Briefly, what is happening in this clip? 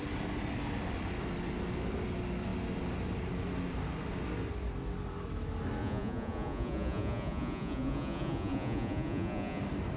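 Side-by-side UTV engine running under way while driving through flooded, muddy trail, with water and mud noise throughout. The engine note wavers.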